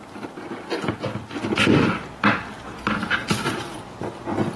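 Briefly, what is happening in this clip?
Pruning shears snipping small twigs and dried leaves off a thin branch: faint, sharp snips.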